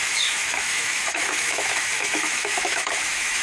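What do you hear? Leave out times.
European starlings feeding at a hanging garden bird feeder: scattered clicks and taps over a steady hiss.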